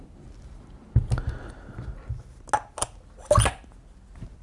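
Light clicks and taps of small metal parts as the bolt can is screwed back onto a Dye DSR paintball marker, with one slightly longer scrape about three quarters of the way through.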